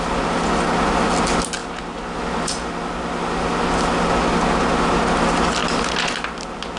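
Plastic packaging rustling and crinkling as a new laptop screen is taken out of it by hand, with a sharp click about one and a half seconds in and another about a second later.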